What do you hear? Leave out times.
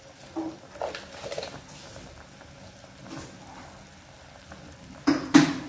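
Braising beef broth bubbling at a boil in a stainless steel pot, with scattered sharp knocks and clatters throughout, a few of them much louder than the rest.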